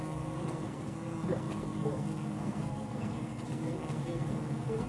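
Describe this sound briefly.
Honeybee colony humming steadily, picked up by a microphone inside the hive among the combs: a dense drone of many overlapping pitches. A few faint knocks sound over it.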